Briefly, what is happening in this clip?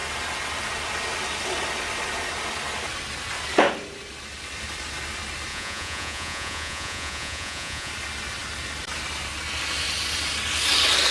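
Water from a garden hose pouring into a galvanized metal tub.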